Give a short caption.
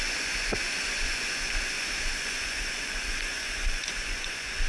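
Mountain creek rushing over rocks in a steady cascade.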